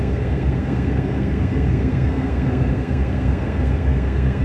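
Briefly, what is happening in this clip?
Cabin noise of a Bombardier Q400 on the ground after landing: its two Pratt & Whitney PW150A turboprop engines and propellers running steadily, a low rumble with a constant hum.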